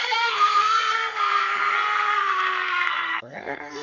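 An adult man's mock child's cry: one long, loud wail that sinks slowly in pitch and breaks off abruptly about three and a half seconds in. It is staged crying, a grown man imitating a young child who wants his mother.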